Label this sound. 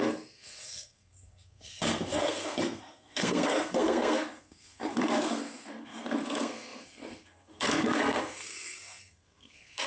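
plastic bottle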